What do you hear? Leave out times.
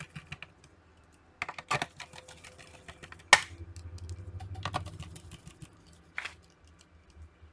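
Hands fitting an Acer Nitro 5 laptop's plastic back cover: scattered sharp clicks and snaps of plastic, with stretches of scraping and rattling handling between them.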